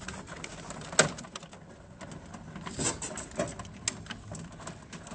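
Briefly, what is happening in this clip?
Irregular clicks, knocks and rattles of hands working the plastic panels and coin mechanism inside an old soda vending machine.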